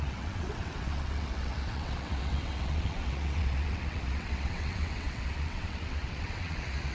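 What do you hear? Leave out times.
Road traffic from a nearby street.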